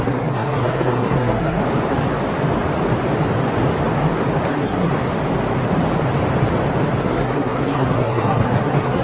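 Shallow mountain river rushing over rocks and small rapids: a steady, even wash of flowing water that cuts off suddenly near the end.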